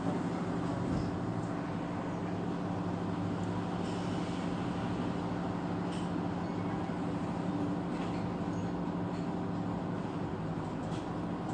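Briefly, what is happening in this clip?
Diesel engine of a Mercedes-Benz Citaro C2 city bus idling at a stop, a steady low hum.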